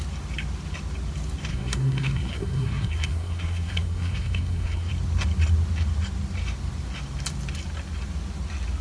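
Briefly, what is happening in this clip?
Close-up chewing of a mouthful of fried chicken sandwich, slow and mostly soft.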